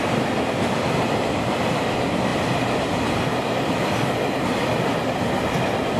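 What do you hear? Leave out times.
Freight train of gasoline tank wagons passing through a station at speed: a steady rumble and clatter of steel wheels on the rails.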